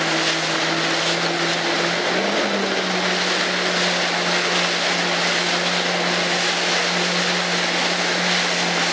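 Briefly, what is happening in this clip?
Jet ski engine running steadily at speed over choppy sea, with water rushing and wind noise.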